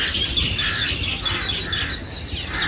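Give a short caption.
Black drongo nestlings begging at the nest: faint, high-pitched chirping and rapid trills, repeated over and over throughout.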